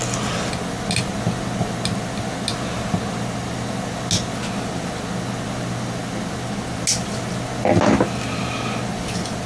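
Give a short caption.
Pliers and thin leader wire clicking and scraping in short, irregular ticks as the wire's free end is worked back and forth to snap it off rather than cut it, leaving no sharp edge.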